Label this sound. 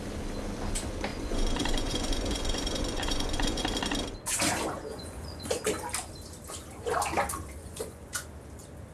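water splashing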